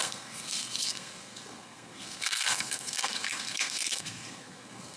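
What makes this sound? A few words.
plastic wrapper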